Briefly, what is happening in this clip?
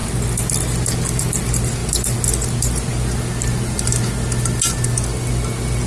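Ice cubes clinking and knocking against a stainless steel water bowl as a puppy paws and noses at them: irregular sharp clicks, a few much louder than the rest.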